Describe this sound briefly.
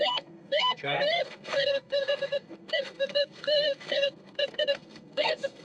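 Minelab metal detector sounding a rapid, busy run of short beeps and chirps, some at one steady pitch and some sliding up and down, as its coil sweeps the mine floor. The constant chatter is a sign that the sensitivity is set a little too high.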